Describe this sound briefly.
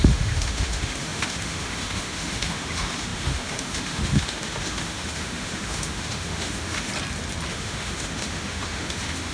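Steady rain falling in a thunderstorm, an even hiss, broken by four brief low thumps.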